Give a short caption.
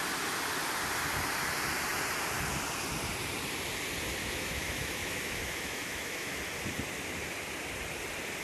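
Water overflowing a dam's spillway, a steady rushing.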